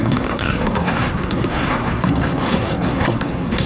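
Cardboard oil pastel box being opened by hand: faint rubbing and scraping of the lid against the box, with a few light clicks and a sharper tap near the end.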